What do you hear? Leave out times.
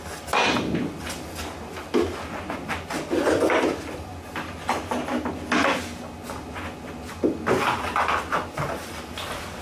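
Laminate flooring planks being set down and pressed into their drop-and-lock joints, a string of irregular wooden knocks and clacks with short pauses between them.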